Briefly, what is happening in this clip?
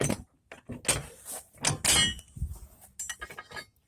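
Steel mounting pins and the spacer bar of a backhoe frame being pulled and handled: a series of metal clinks and clanks.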